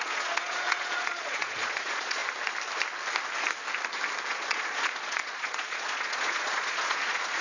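An indoor crowd applauding steadily, a dense, even clatter of many hands clapping.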